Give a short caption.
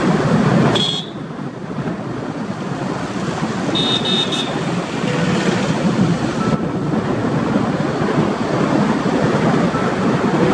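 Steady road and engine noise of a car driving along a narrow road.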